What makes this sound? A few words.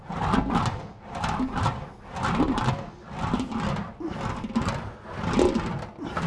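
English wheel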